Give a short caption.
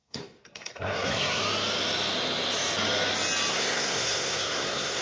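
Makita miter saw starting up with a few clicks.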